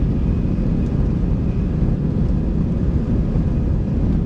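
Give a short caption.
Airbus A320 jet engines at takeoff power heard inside the cabin over the wing.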